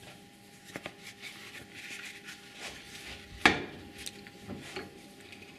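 Steel drill-press quill, wrapped in a leather pad, being handled and set into a cast-iron bench vise: scattered light knocks and rubbing, with one sharp metal knock a little past halfway.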